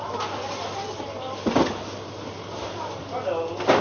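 Cardboard boxes and a plastic bag being handled and rummaged through, with two short sharp rustling knocks, one a little under two seconds in and one near the end, over a steady low hum.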